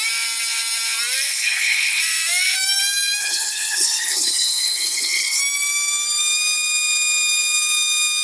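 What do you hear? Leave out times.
Team30 20 mm micro electric ducted fan running up.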